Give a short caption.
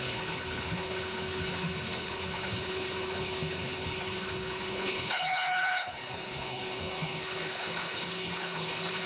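High-speed CNC router spindle spinning at 22,500 RPM, giving a steady high whine over an uneven low mechanical rumble.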